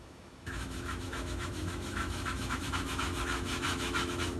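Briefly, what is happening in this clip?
Grout being rubbed by a gloved hand over a broken-tile mosaic.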